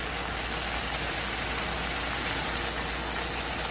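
Pan of cabbage with bacon and bell peppers sizzling and simmering on the stove: a steady hiss of cooking juices.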